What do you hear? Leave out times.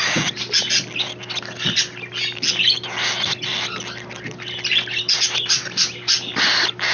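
Hand-fed cockatiel chicks giving many short, raspy begging calls while they are fed millet paste from a spatula.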